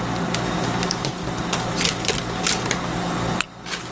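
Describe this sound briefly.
Hands working a rubbery plastic tablet case.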